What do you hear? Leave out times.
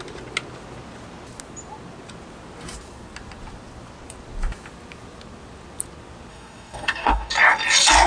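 Bicycle stem, handlebar and bolts being handled and fitted to the fork steerer: scattered small metallic clicks and taps.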